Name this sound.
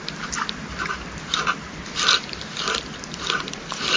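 fishing reel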